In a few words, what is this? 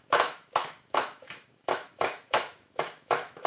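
pull starter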